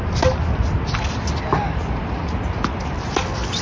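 Tennis racket striking the ball on forehand strokes: two sharp, loud hits about three seconds apart, with fainter ball bounces on the hard court between them.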